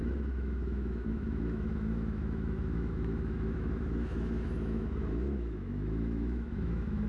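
Kawasaki ZX-10RR's inline-four running at steady low revs through a short full-titanium SC Project exhaust. About five seconds in, the revs dip briefly and then rise again.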